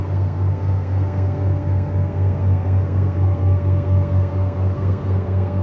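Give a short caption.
Tour boat's engine running steadily at cruising speed, a low pulsing drone.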